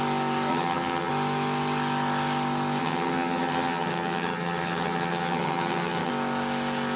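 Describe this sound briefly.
Mud truck engine running on 44-inch tires, held at steady high revs through a mud pit.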